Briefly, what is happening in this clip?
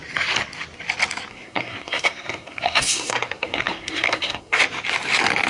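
Someone crunching and chewing a Nestlé Smarties candy-coated chocolate close to the microphone.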